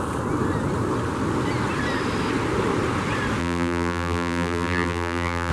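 Gulls calling in a feeding frenzy, scattered short harsh calls throughout, over a steady rush of water or wind.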